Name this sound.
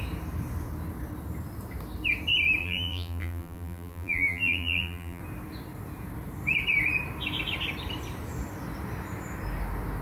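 bird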